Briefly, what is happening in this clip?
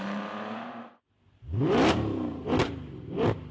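Aston Martin V12 engine revving hard through a stock exhaust.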